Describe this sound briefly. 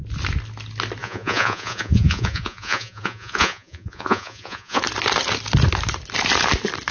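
Plastic wrap and tape being pulled and crumpled off a new camshaft.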